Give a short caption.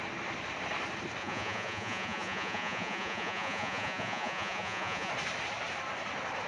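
Passenger train running at speed, heard from an open coach window: a steady, loud rumble of wheels on the rails mixed with the rush of air.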